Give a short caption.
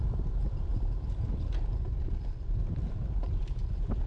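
Steady low wind rumble on the microphone while riding a bicycle.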